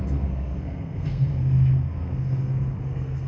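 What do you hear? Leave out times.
Ford F-550 Super Duty's Power Stroke V8 turbodiesel idling steadily, a low rumble.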